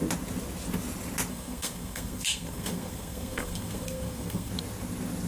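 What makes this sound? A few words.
clicks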